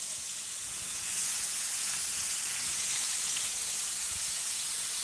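Raw chicken breast sizzling as it fries in hot oil in a non-stick frying pan, a steady hiss that grows a little louder about a second in. The sizzle is the sign that the oil is hot enough for searing.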